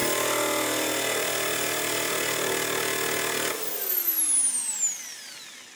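Handheld rotary tool with a wire brush wheel spinning up with a sharp rising whine, running steadily against the car's steel rear fender, then switched off just after three seconds in and winding down with a long falling whine.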